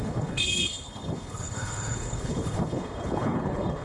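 Motorcycle riding with steady engine and road rumble, and one short horn toot about half a second in.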